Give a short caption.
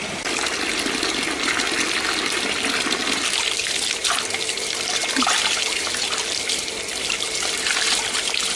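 Water trickling and splashing.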